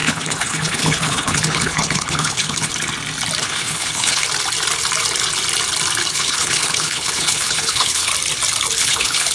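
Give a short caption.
Bath tap running into a tub of bubble bath: after a quiet start.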